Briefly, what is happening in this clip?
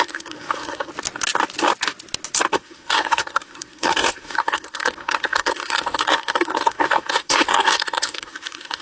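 A VHS player's tape-deck mechanism being taken apart by hand: irregular clicks, scrapes and clinks of a screwdriver working on small metal and plastic parts, and of parts set into a metal parts tray.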